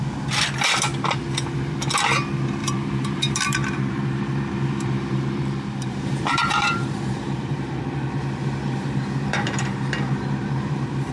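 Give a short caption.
Scattered clinks and knocks of tableware and cooking utensils being handled, about ten sharp strikes, over a steady low hum.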